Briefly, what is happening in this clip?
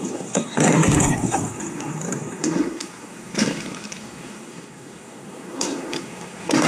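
Mountain bike riding past on a dirt forest trail several times: knobby tyres rolling and crunching over dry leaf litter, swelling and fading with each pass.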